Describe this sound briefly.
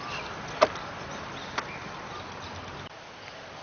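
Airsoft sniper rifles firing.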